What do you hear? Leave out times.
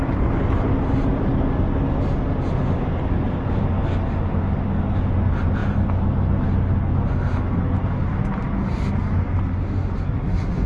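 Road train truck's diesel engine idling steadily.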